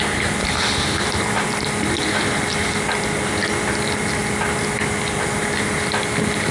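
Great Dane puppy chewing and licking, heard as faint, irregular small wet clicks, a few each second.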